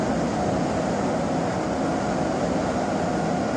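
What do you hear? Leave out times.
Montreal metro train running at speed, heard from inside the car: a steady rumble of its rubber tyres on the track with the hum of its Jeumont traction equipment held on faint, even tones throughout.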